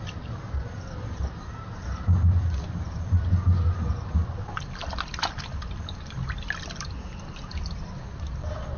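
Water trickling and dripping as a head of lettuce is washed by hand, with scattered small splashes and clicks midway through. There are a couple of dull low thumps a little earlier.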